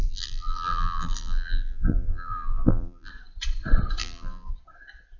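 Dry twigs and branches crackling and snapping in dense brush as someone pushes through, with a few sharper snaps about two, three and four seconds in.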